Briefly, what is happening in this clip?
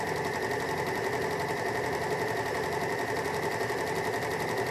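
Janome 9300DX overlocker running steadily at speed, sewing a rolled hem, with a fast, even stitching rhythm.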